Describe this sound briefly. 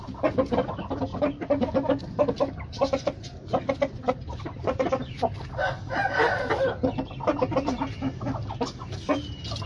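Chickens clucking in a run of short calls.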